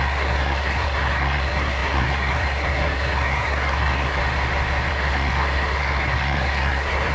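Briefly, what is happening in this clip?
Single-car diesel railcar idling at a station platform.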